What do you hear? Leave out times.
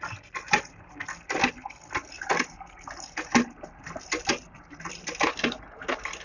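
A bull drinking from a metal tub.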